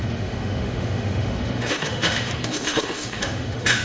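Steel chain links clinking as a 3/8-inch chain is lifted and its hook end lowered into a trailer's stake pocket, with a few sharp clinks about two seconds in and another near the end, over a steady low hum.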